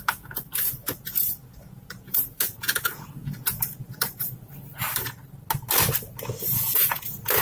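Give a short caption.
Irregular small clicks, taps and scrapes of a screwdriver and the laptop's plastic and metal case parts being handled during disassembly.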